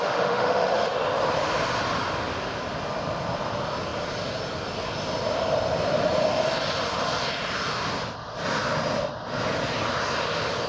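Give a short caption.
Embraer E-190 jet's twin GE CF34 turbofan engines running as the airliner rolls along the runway.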